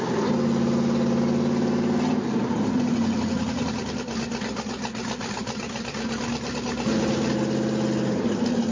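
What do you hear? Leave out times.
Marine Chevrolet big-block 454 V8, bored .060 over to 468 cubic inches, idling steadily.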